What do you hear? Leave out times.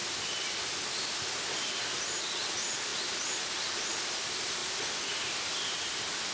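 Waterfall's steady rush of falling water, an even hiss. A few faint high chirps come and go over it.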